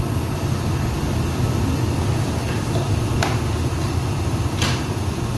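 Steady low room hum, like air conditioning, with two short sharp clicks, one past the middle and one about a second and a half later.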